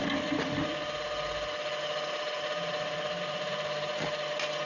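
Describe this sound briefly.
Mechanical running noise from a 1961 Zetor 25 tractor's engine and the electric starting cart coupled to its crank: a dense, rapid rattle over a steady hum.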